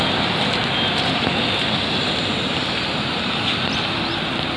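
Steady wind rushing over the microphone, mixed with a low hum of distant road traffic.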